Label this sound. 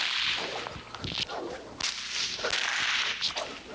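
whip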